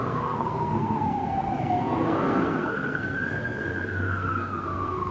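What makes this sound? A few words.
siren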